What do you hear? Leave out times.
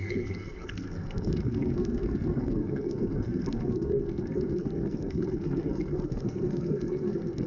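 Muffled underwater noise heard through a GoPro's waterproof housing.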